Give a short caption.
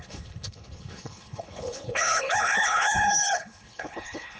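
Pavlovskaya roosters crowing in turn.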